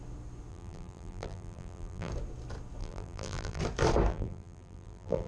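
A few light knocks, then a louder scraping crunch about three and a half seconds in and a sharp knock near the end: a large kitchen knife cutting into and handling a spaghetti squash.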